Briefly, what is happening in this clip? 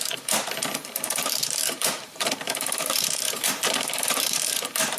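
Mercedes-Euklid Model 29 mechanical calculator, casing off, worked turn after turn by its hand crank. Its proportional-lever toothed racks and gears rattle through each cycle.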